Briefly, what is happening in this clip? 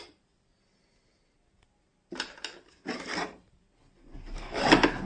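Handling of a sewing machine's wooden case: two light taps.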